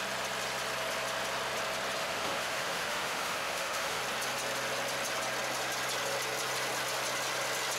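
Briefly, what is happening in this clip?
Half-track tractor's diesel engine running steadily under load while it drives a PTO-powered round baler, whose pickup and bale chamber work continuously as they gather rice straw: a loud, even mechanical noise over a constant low hum.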